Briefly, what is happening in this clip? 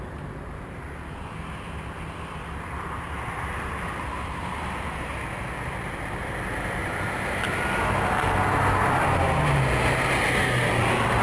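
Road traffic passing close by: several vehicles go by one after another, each swelling and fading.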